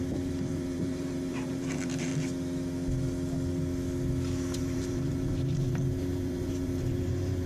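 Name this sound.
fuel pump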